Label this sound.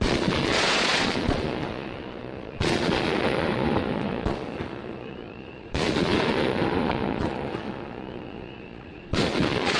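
fireworks cake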